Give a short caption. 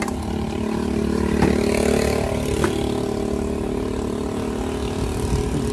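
A motorcycle engine idling steadily close by, with a few sharp clinks of kitchen utensils.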